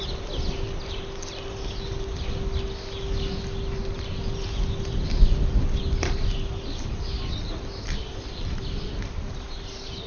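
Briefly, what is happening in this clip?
Small birds chirping over and over.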